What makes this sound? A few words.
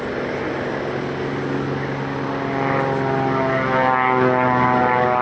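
propeller airplane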